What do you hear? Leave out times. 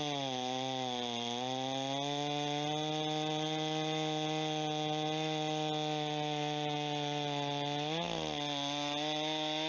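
Stihl 039 two-stroke chainsaw with a 25-inch bar cutting through a large log round. It runs at high speed.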